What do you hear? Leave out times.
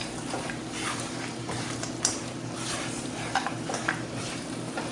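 Silicone spatula stirring and scraping boondi through thick sugar syrup in a nonstick pan over a lit gas burner, with a light sizzle. Short irregular scrapes and taps.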